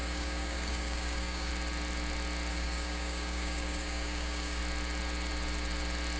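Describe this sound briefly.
Steady electrical mains hum with a faint hiss, unchanging throughout.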